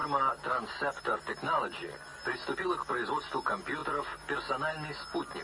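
Continuous speech with a thin, narrow-band, radio-like sound, as from a processed voice clip, with a faint steady high whine behind it.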